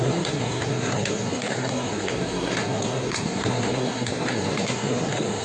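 Metal spoon stirring a drink in a tall glass with ice cubes: light, irregular clinks of the spoon against the glass and ice, about two a second, over a steady background hiss.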